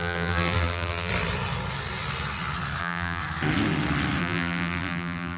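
A full gate of motocross bikes accelerating hard off the start line at full throttle, many engines running together. The sound fades over the last couple of seconds as the pack pulls away.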